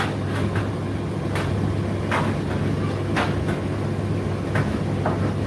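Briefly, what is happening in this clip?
Indesit IDC8T3 condenser tumble dryer running: a steady motor-and-fan hum.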